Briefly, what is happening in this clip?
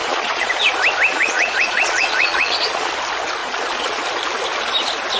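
Songbirds singing in repeated fast trills.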